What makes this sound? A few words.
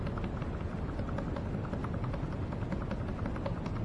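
computer keyboard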